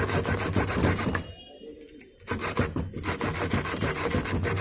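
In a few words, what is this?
hacksaw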